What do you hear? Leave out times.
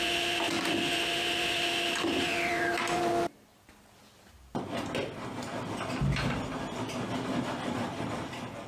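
Table saw running with a steady whine while ripping a narrow strip of plywood.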